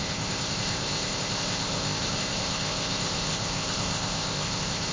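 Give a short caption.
Portable bandsaw mill running steadily: the saw head's engine hums while the band blade cuts along a log with a high hiss.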